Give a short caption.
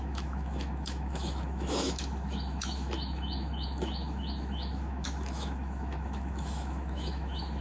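Close-miked eating sounds: chewing and wet mouth clicks and smacks from someone eating fried chicken and noodles by hand. Short runs of rapid, high chirps recur in the background over a steady low hum.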